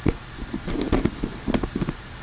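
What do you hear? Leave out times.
Close-miked scratching, crinkling and sharp taps on small objects, coming irregularly.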